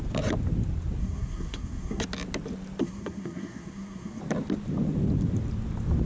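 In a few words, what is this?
kayak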